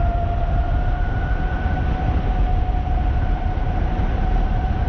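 A 3,000-watt electric bike's motor whining steadily at speed, its pitch creeping slightly upward, over heavy low wind rumble on the microphone while riding.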